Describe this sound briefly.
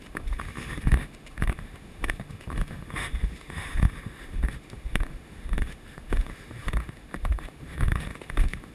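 Footsteps of someone walking on a concrete path.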